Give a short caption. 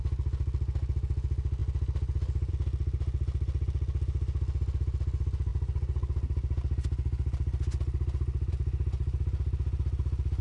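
Motorcycle engine running steadily in gear, turning the rear wheel on a paddock stand, with a heavy low rumble.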